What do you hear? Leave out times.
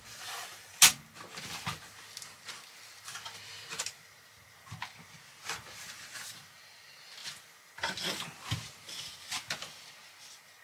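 Plastic slotted cable-trunking covers being pressed and clipped onto the wiring duct: irregular sharp plastic clicks, snaps and light knocks, with handling rustle in between.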